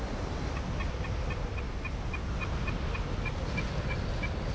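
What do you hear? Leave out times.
Wind rushing over the microphone.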